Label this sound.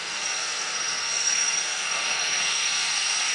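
jet engine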